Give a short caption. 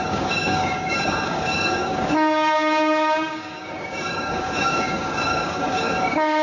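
Locomotive horn sounding the grade-crossing signal: two long blasts, a short one and a final long one, the standard warning for a road crossing ahead. Under it is the rattle and clatter of the passenger cars rolling on the rails, with a brief hiss just before the short blast.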